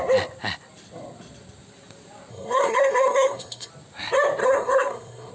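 A dog barking in quick runs of several barks: a run at the start, another about two and a half seconds in, a third shortly after, and one more bark near the end.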